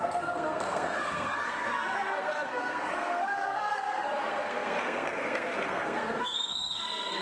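Voices of spectators and coaches calling out, echoing in a large sports hall, with a brief high-pitched tone about six seconds in.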